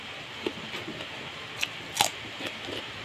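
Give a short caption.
Steady rain hissing in the background, with small close clicks and smacks of someone chewing a mouthful of papaya salad and noodles.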